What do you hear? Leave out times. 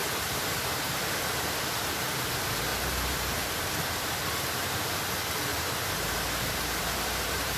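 Steady rush of flowing water, as at a canal or river, a constant even hiss with no breaks.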